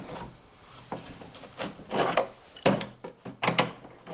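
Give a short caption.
Steel wrenches knocking and scraping on the nut of a metal spout fitting as it is tightened onto a plastic fuel tank. A faint rubbing first.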